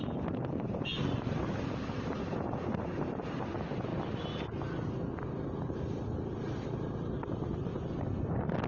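Motorcycle riding along a road: steady engine and road rumble with wind rushing over the microphone. A few short, high beeps sound near the start and again about four seconds in.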